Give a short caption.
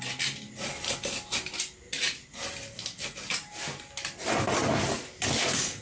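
Utility knife cutting through corrugated cardboard: irregular scratchy strokes and small ticks.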